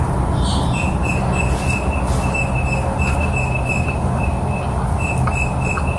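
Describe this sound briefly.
A bird outside gives a steady run of short, high chirps on a single pitch, faint, over a low background hum, with a few soft clicks.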